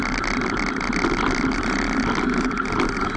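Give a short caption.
Mountain bike being ridden along a trail: a steady riding noise with many small clicks and knocks throughout.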